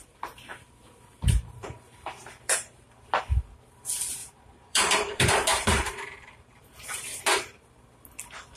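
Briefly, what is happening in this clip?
Scattered knocks and clicks.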